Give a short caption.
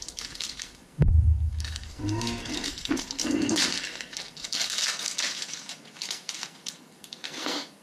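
Foil wrapper of a trading-card booster pack being torn open and crinkled in the hands.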